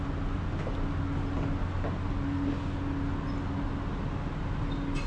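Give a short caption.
Steady low machinery drone of a FastCat catamaran ferry's engines or generators, heard on its open-air deck.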